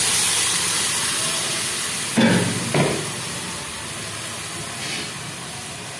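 Hot masala and chana dal in a wok sizzling and hissing as water hits it, the hiss fading over a few seconds. A little over two seconds in come two sharp knocks about half a second apart, the loudest sounds.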